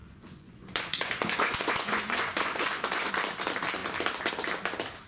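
Audience applauding: the clapping breaks out about half a second in, holds steady, and dies away near the end.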